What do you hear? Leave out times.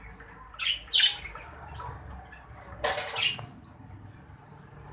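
Exhibition budgerigars squawking and chirping in short harsh bursts, several quick calls to a burst.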